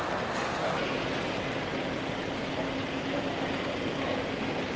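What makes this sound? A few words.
train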